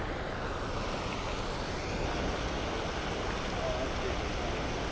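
Steady rush of water churning through a dam spillway, with some wind on the microphone. A brief sharp click right at the start.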